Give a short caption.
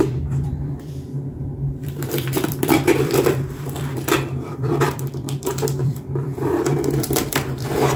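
Clear plastic packing tape being slit and peeled off a cardboard box, ripping and crackling in short bursts.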